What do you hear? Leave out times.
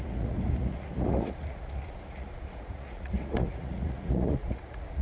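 Wind rumbling over the microphone of a camera riding on a moving bicycle, steady throughout.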